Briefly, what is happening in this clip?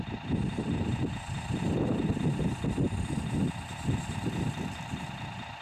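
Radio-controlled model backhoe loader running, with a steady hum and uneven low rumbles that come and go as it drives about.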